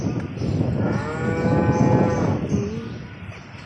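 Cattle mooing: one long, steady moo starting about a second in, followed by a brief second note.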